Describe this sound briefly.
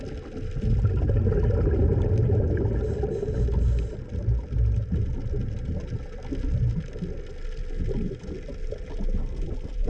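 Underwater noise picked up by a submerged camera along a ship's hull.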